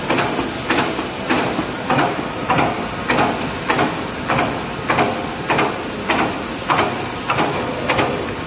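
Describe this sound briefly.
Alcohol swab and wet wipe packing machine running.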